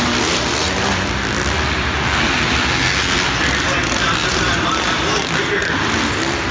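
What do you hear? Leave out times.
Several 450-class four-stroke motocross bikes racing around an indoor arenacross dirt track, their engines running continuously. A public-address voice runs underneath.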